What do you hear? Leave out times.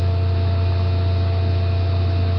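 Steady low electrical hum with a few faint higher steady tones over an even hiss. It is the constant noise floor of a webcam microphone, with no distinct events.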